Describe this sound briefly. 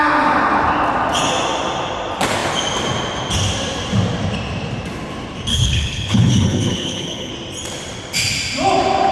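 Badminton doubles rally on a sprung wooden court: sharp racket strikes on the shuttlecock, brief shoe squeaks and footfalls, echoing in a large hall. A few heavier thuds of landing feet stand out.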